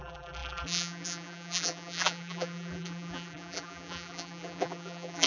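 Ratchet wrench with a 9/16-inch socket on a lawn mower blade's centre nut: scattered metal clicks and clinks as the socket is seated and the ratchet worked, the sharpest about five seconds in.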